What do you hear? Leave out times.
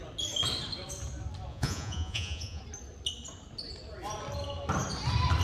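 Volleyball rally in a large gym: several sharp hits on the ball that echo through the hall, short high squeaks like sneakers on the hardwood, and the voices of players and spectators throughout.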